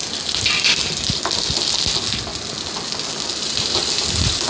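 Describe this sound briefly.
Shallots and coconut pieces sizzling in hot oil in a flat pan, a steady frying hiss, stirred with a wooden spatula that makes scattered light clicks and scrapes against the pan.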